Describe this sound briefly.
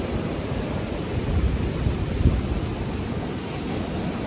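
Ocean surf breaking over a rocky reef shore, a steady wash of noise, with wind buffeting the microphone.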